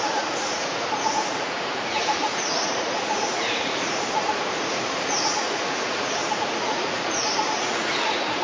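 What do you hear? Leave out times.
Outdoor ambience.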